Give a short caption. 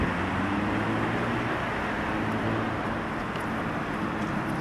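Steady outdoor rush of traffic and wind.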